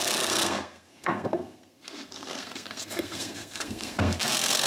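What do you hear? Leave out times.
Cordless drill/driver running in steady bursts, driving screws into a 2x4 pine frame.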